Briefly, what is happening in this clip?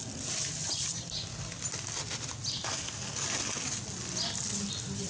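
Slabs of charcoal ash crumbled and crushed by hand in water: continuous crisp crunching and crackling with gritty wet squelching.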